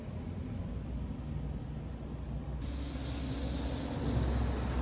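A steady low rumble, with a steady hiss of falling rain that sets in abruptly about three seconds in.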